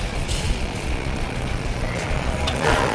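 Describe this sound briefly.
Cable-machine weight stack clanking during close-grip lat pulldowns.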